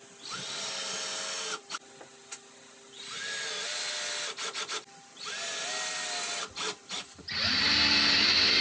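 VPX cordless drill/driver driving screws through steel mounting plates into pine, in short runs of about a second each, each spinning up at the start, with a few clicks between runs. A longer, louder run starts near the end.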